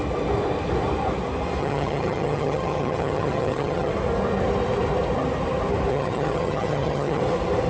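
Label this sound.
vehicle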